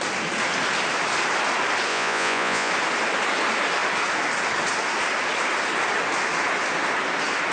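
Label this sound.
applause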